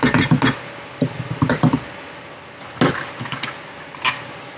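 Typing on a computer keyboard: a file name keyed in two quick runs of keystrokes, then one sharper click about three seconds in and a fainter one a little after four seconds.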